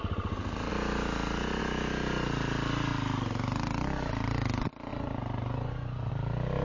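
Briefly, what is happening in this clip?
Enduro dirt bike engine running while riding off-road.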